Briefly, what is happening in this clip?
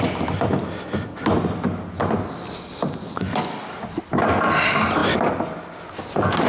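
Irregular clunks, knocks and scraping of wood blocks and metal lathe parts being shifted by hand as the apron of a Monarch Model K lathe is raised into place under the saddle.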